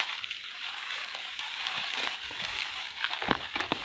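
Dry grass rustling and crunching as it is grabbed and pulled up by hand, with a few sharper cracks about three and a half seconds in.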